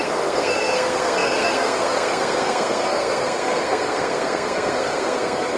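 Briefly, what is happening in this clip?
Onboard sound of an RC delta flying wing in flight: a steady rush of wind and propeller noise, with a faint motor whine that comes and goes.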